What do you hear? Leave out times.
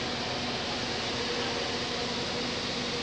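Steady mechanical hum of a bus running, with a low drone.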